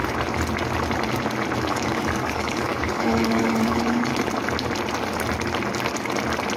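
Vegetable stew in tomato sauce boiling in a pan: a steady hiss of many small popping bubbles.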